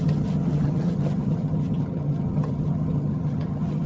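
Tyres of a Rivian R1T electric pickup rolling slowly over loose gravel: a steady low rumble with a few faint ticks, and no engine sound, since the truck is electric.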